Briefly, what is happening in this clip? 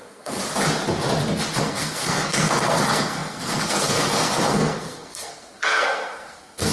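A paintbrush scrubbing diluted PVA onto rough, dusty bare plaster on a ceiling.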